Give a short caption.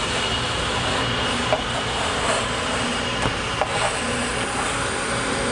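Steady hum of shop ventilation, with a few light taps and scrapes as a formed steel panel is handled and checked against a template on a wooden workbench.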